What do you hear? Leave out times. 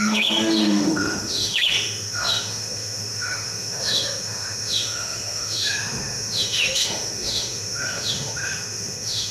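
Rural outdoor background: birds chirping over and over against a steady high hiss.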